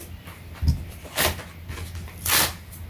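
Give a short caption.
Mail packaging being handled and opened: a plastic mailer and a padded envelope crinkling and tearing in a few short rustles.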